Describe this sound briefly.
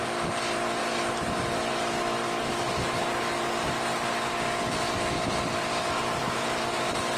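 Self-propelled railroad track maintenance machines, with their diesel engines running in a steady drone. In the first part there are many low knocks and clunks.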